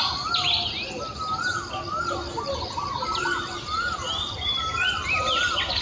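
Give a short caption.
Birds chirping and calling in a busy chorus, short arched chirps repeating again and again, over a steady high-pitched drone.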